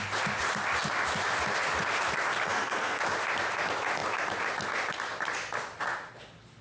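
Applause from a small group: many hands clapping at once, fading out about five and a half seconds in.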